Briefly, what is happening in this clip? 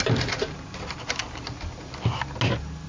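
A few light clicks and taps of fingers handling the metal drive bracket and cables inside an open vintage PC case.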